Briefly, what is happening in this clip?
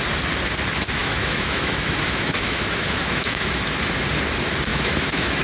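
Steady rain falling into shallow standing water on pavement.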